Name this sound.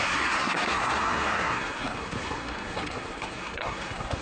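wind noise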